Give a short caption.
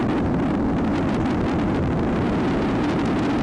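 Trail motorcycle engine running steadily at cruising speed on the road, with wind rushing over the microphone.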